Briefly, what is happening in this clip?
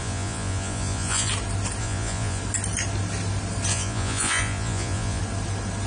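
Scattered small clicks and taps of plastic and metal parts being handled, as an LED bulb's plastic housing and aluminium E27 screw base are worked apart.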